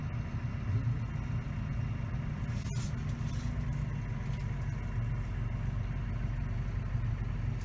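Diesel tractor engines running steadily, heard from inside a tractor cab as a low, even drone. There is a single click about two and a half seconds in, and the sound drops out for an instant near the end.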